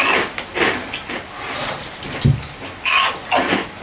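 Bite-sized rice crackers with nuts being crunched and chewed, in a series of short crunches; the loudest come about three seconds in.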